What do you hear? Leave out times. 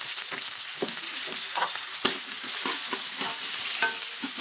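Sliced carrots, onion, chili and garlic sizzling in hot oil in a wok while a spatula stirs them, with many short scrapes and clicks of the spatula against the pan.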